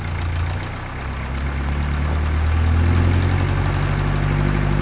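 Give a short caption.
Heavy construction machine's engine revving up.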